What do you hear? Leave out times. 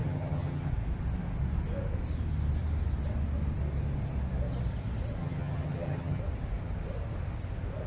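Sparkling violetear hummingbird singing from its perch.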